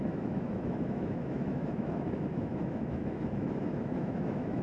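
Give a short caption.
Kawasaki Vulcan S 650's parallel-twin engine running steadily at highway cruising speed, with road and wind noise.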